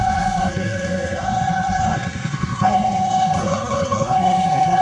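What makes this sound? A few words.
level crossing alarm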